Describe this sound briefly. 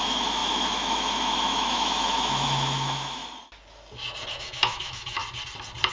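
Belt grinder grinding a steel knife blank.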